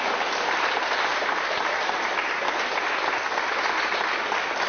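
A group of people applauding, a steady run of many hands clapping.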